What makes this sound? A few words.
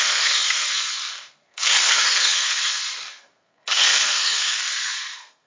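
tufting gun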